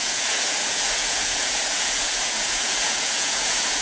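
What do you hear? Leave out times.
Waterfall: a steady, dense rush of falling water.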